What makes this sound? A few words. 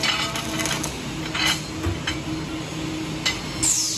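welding machine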